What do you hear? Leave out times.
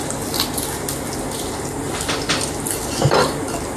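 Chopsticks and tableware at a meal: a few light clicks of chopsticks on plates and a rice bowl.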